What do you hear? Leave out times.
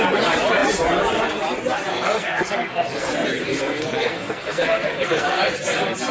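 Many people talking at once, a steady babble of voices with no single voice standing out.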